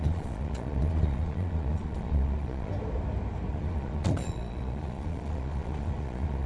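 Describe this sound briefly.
Interior of a New Routemaster hybrid double-decker bus on the move: a steady low drivetrain and road rumble with occasional knocks and rattles from the body.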